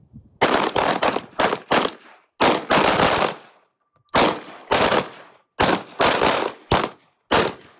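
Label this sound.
pistol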